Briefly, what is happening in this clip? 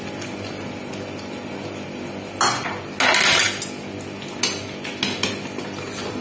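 Steel utensils clinking against a steel cooking pan.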